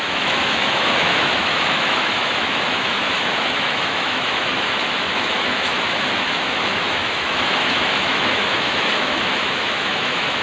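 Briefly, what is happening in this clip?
Heavy, steady typhoon downpour falling on corrugated metal roofs and pouring off their edges.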